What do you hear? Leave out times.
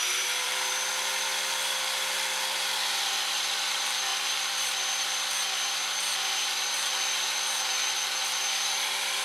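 Handheld electric angle grinder spinning up and grinding the sharp edges of a steel garden-hoe neck smooth. Its motor whine rises to speed.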